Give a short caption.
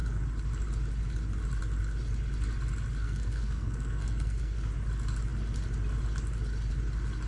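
Steady low mechanical drone, like a running engine or generator, holding an even level throughout.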